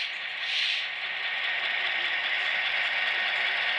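Steady, tinny diesel engine running sound from the onboard sound decoder speaker of an HO-scale EMD F7A model locomotive. Two brief hissy swells come right at the start and just under a second in.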